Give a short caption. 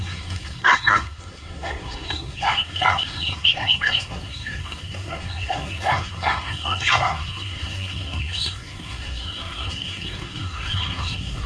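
Backyard chickens clucking and young birds peeping in a poultry yard.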